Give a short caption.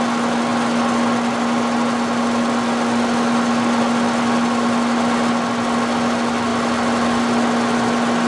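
Vertical milling machine running with its spindle turning a 5/8-inch end mill, not yet cutting: a steady hum with one fixed low tone.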